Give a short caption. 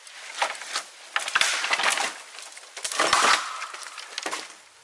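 A standing dead tree cracking and splintering as its dry wood gives way.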